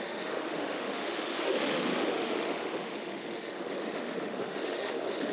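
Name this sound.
ocean surf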